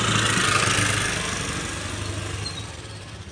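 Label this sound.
vehicle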